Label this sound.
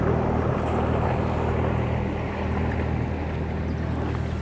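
boat engine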